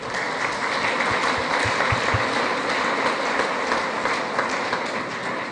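Audience applauding: a dense patter of many hands clapping that builds within the first second, holds steady, and begins to taper near the end.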